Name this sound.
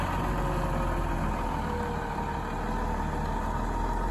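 coach engine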